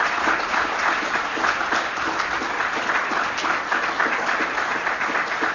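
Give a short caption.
Audience applauding.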